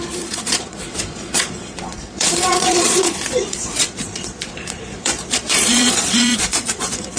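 Utility knife cutting and scraping through packing tape and plastic wrap around a styrofoam box lid: irregular sharp clicks and scratches, the loudest click a little under two and a half seconds in.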